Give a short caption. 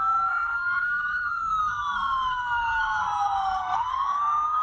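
Police car sirens.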